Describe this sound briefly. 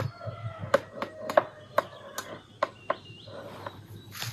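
Metal spoons tapping and scraping on porcelain plates as a soft food mixture is spread and smoothed, a string of irregular sharp clinks. Small birds chirp faintly in the background.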